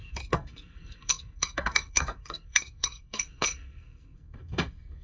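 Metal fork clinking against a ceramic bowl and a stainless steel pan as grated cheese is scraped off it: a quick run of sharp clinks, about four or five a second, then two more near the end.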